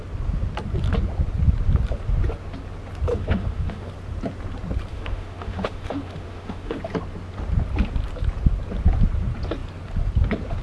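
Water lapping with irregular low rumbling surges, and scattered light clicks and ticks.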